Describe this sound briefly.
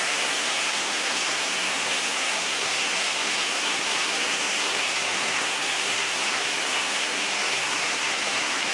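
Steady rain falling on trees, leaves and grass, an even hiss that keeps on without a break.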